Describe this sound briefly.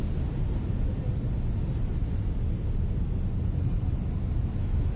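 Steady low rumble of a ferry's engines with sea water churning against the hull and dock, and wind buffeting the microphone.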